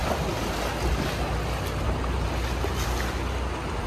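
Shallow river water rushing steadily over stones, with wind rumbling on the microphone. Water splashes as a bucketful is thrown against a car near the end.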